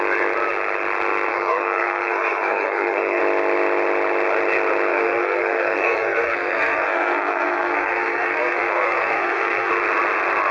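Shortwave radio reception in single-sideband audio on The Pip's 6922 kHz channel: steady hiss cut off sharply below and above the voice band, with a buzz of several steady, evenly spaced tones that fades somewhat in the middle and grows stronger again near the end.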